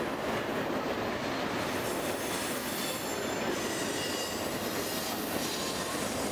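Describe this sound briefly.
Double-stack intermodal freight train's well cars rolling past, a loud, steady rumble of steel wheels on rail.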